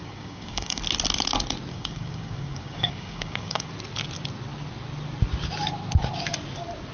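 Silicone spatula stirring flour into a wet banana batter in a glass bowl, loudest in a quick run of scrapes and clicks about a second in, then softer scattered clicks against the glass. A single dull knock sounds near the end.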